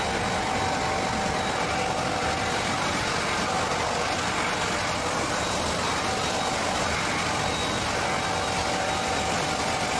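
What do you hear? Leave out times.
Handheld hair dryer running steadily.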